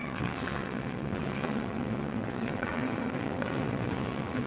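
Outdoor ambience of a youth soccer match: a steady rushing noise with faint children's shouts and a few sharp thuds of the ball being kicked, the clearest about three seconds in.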